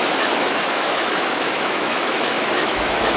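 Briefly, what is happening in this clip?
Steady, even wash of sea surf.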